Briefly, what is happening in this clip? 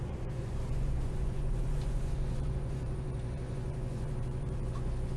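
Running noise of a double-decker bus heard from inside on the upper deck: a varying engine and road rumble as it draws up in traffic.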